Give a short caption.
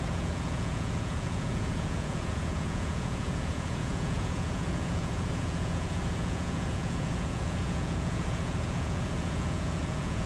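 Steady drone of a Cub light aircraft's piston engine and propeller in level cruise, heard from inside the cockpit, with no change in power.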